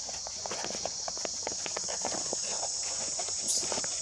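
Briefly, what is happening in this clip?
A steady high-pitched insect drone, with faint irregular clicks and rustles from long-tailed macaques moving and grooming on a tree branch.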